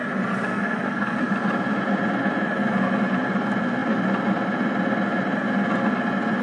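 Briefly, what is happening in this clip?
Rostock delta 3D printer running mid-print: a steady mechanical hum and whine from its stepper motors and cooling fans, several tones held throughout.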